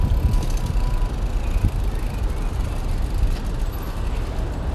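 Steady low rumble of wind and tyre noise on the camera's microphone as a mountain bike rolls slowly over paving stones.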